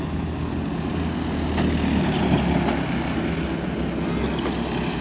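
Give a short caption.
Several dirt-track racing karts' small engines running at speed together in a steady drone.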